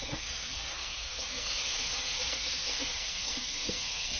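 A steady high hiss that grows a little louder about one and a half seconds in, with a few faint knocks.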